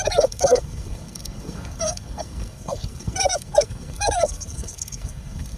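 Short, squeaky, chipmunk-like vocal sounds, a rower's calls or grunts made high-pitched by a fourfold speed-up, come in quick clusters over a steady low rumble of wind buffeting the microphone.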